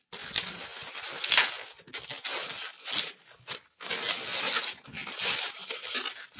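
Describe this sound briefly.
Latex 260 twisting balloons rubbing and squeaking against each other and against the hands as they are wrapped round and twisted together. The sound comes in irregular bursts with two brief breaks.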